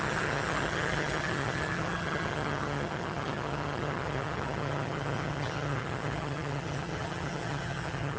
Knife Sharpener on Barcelona
An old profession that has a very particular way of advertising their service using a whistle.
Barcelona, Spain, 17 January 2011